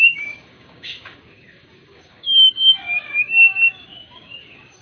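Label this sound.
jungle flycatcher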